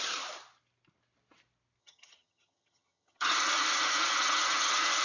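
Kimo 20V cordless pole chainsaw's electric motor and chain running with no load, triggered twice. First a short burst that winds down within a second; then, after a pause with a few faint clicks, a longer steady run with a constant whine from about halfway through.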